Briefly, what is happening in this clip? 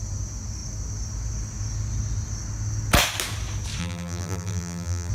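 A single shot from a Hatsan Nova QE .25-calibre PCP air rifle with its shrouded barrel.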